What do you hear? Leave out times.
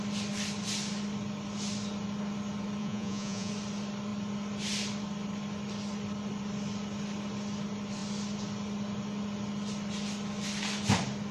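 A steady low hum.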